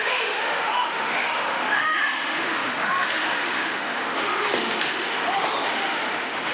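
Ice hockey game sounds in a rink: steady chatter of spectators' voices, with a few sharp clacks and knocks from sticks, puck and boards during play, the clearest around the middle and near the end.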